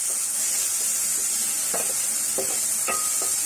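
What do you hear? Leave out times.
Minced meat sizzling steadily as it browns in oil in a metal frying pan, stirred with a spatula.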